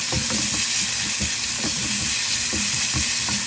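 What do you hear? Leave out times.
Chicken gizzards frying in a hot nonstick pan.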